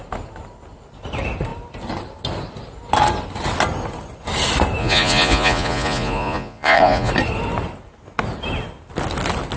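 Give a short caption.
Crinkly rustling of a Tyvek bivvy bag and clothing as someone shifts and handles things inside it.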